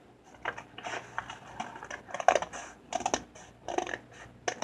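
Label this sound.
scissors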